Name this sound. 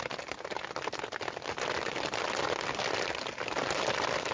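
hail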